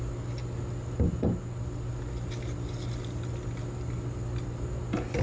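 Two pairs of dull knocks with a light clatter, one pair near one and a half seconds in and one near the end, over a steady low hum and a high insect buzz.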